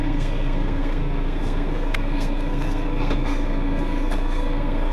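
Mercedes-Benz Citaro C2 city bus engine idling with a steady low rumble and hum, while the bus stands with its doors open.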